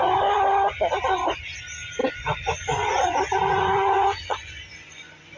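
Aseel chickens calling: two long held calls, each a second or more, with a run of short clucks between them.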